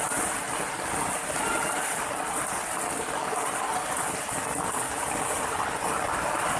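Steady splashing hiss of water running over rocks, a small cascade into a pool.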